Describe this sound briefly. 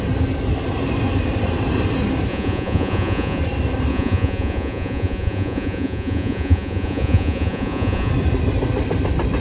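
Union Pacific freight train rolling past, a steady, continuous rumble of wheels on rail.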